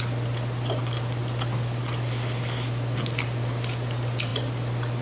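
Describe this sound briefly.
A person chewing a bite of pan-fried chicken tender, with faint, scattered mouth clicks and smacks. A steady low hum sits underneath.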